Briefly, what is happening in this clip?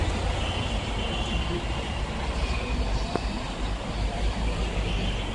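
City street traffic: cars driving past on a busy road, a steady wash of noise with a strong low rumble.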